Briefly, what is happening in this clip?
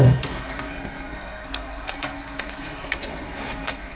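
Hand tools and small RC car parts clicking and clattering on a workbench in scattered taps.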